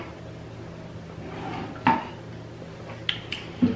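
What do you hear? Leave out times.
Dishes and cutlery clinking and knocking a few times.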